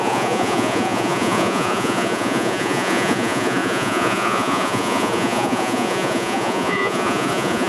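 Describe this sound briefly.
Fire engine siren sounding a slow wail.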